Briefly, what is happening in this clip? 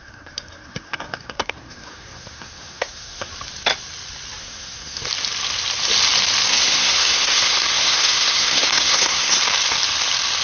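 Broccoli florets frying in hot oil in a pan.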